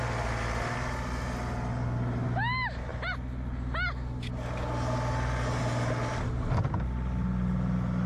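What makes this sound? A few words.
tractor engine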